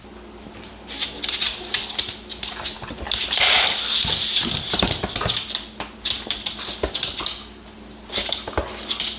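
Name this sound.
dog claws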